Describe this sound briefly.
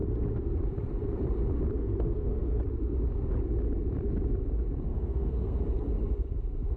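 Wind rushing over a bicycle-mounted camera's microphone while riding at racing speed: a loud, steady, unbroken rush, heaviest in the low end.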